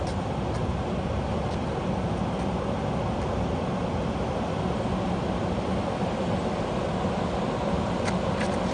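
Steady low rumble with a constant hum, from a running car engine, and a few faint clicks near the end.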